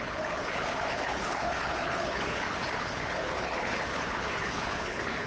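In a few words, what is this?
audience applause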